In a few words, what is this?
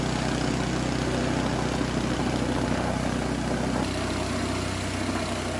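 plate compactor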